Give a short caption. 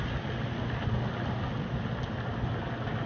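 Steady rain falling during a thunderstorm, with a couple of brief sharp clicks.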